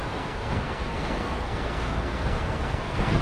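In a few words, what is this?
wind noise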